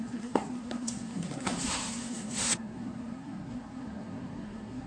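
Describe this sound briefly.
Kitchen handling sounds: lidded plastic food containers handled over a bowl, with a few sharp knocks and clatters over a steady low hum.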